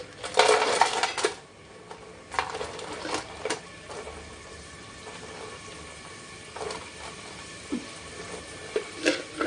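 Clatter and clinks of metal kitchenware handled off to the side: a longer rattling clatter about half a second in, more clattering a little later, and a few short sharp clinks near the end.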